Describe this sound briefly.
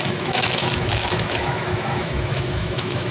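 Stickerless 3x3 speedcube being turned fast during a timed solve: bursts of quick plastic clicking and clacking, with a short pause before a final flurry. The solve ends in a single thump.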